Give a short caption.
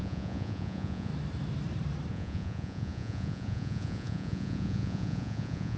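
Heavy city road traffic: cars and buses running past in a steady low rumble.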